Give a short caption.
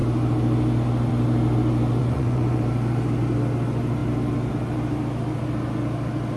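Penn Zephyr ceiling exhaust fan running steadily, giving a strong, even low hum with fainter steady tones above it.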